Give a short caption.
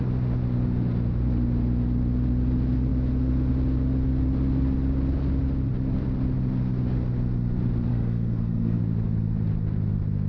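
Motorcycle engine running steadily at road speed, its pitch easing gradually lower.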